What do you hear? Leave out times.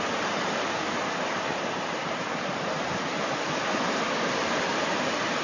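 Steady rushing noise of sea surf, with no separate wave crashes standing out.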